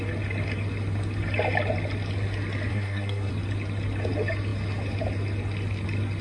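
Muffled underwater water sound from diving footage playing through a tablet's speaker: faint gurgles and sloshing over a steady low hum.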